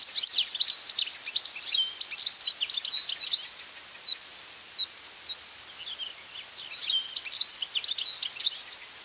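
European goldfinch (Carduelis carduelis) singing: a fast, liquid twittering run of high notes for about four seconds, then a few scattered single notes, and another burst of twittering near the end.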